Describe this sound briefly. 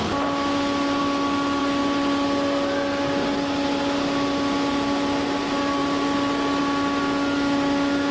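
CNC router cutting a 6061-T6 aluminum sheet on a vacuum hold-down table.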